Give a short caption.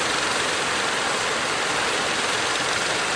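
Steady rush of breaking surf and churning seawater, with the engines of motorised wooden fishing boats running underneath.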